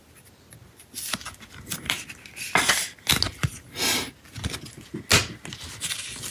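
Trading cards being slid into stiff plastic top-loader holders and handled on a table: a run of sharp plastic clicks and short scraping rustles, starting about a second in.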